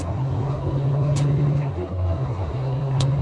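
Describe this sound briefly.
Semi-truck diesel engine running while driving: a steady low drone that swells and eases, with a few sharp clicks or rattles scattered through it.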